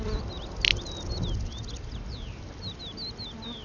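Male little bustard giving one short, dry call about a second in, over faint high chirps of small birds and insects in open steppe.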